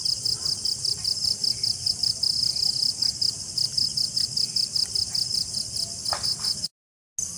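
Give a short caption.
A high-pitched chorus of night insects chirping in fast, even pulses.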